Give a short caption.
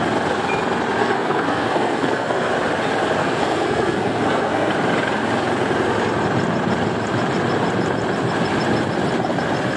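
Yulong TR-A80130 wood chipper running at full operation, a loud, steady mechanical din without pauses.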